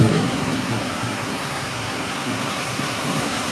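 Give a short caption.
Heavy rain falling steadily, a dense even hiss, with two brief low rumbles.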